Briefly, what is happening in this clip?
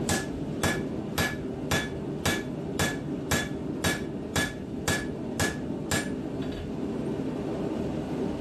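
A hand hammer strikes hot steel on an anvil while forging a tomahawk head from a black-powder rifle barrel.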